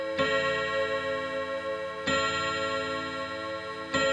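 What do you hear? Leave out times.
Brass chime rods of a French MK wall clock struck by the clock's hammers.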